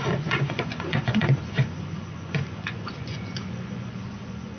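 Crispy ukoy fritter crunching as it is chewed and broken apart: a quick run of sharp crackles in the first two seconds, then a few scattered ones.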